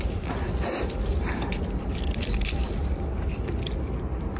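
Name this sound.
pea picking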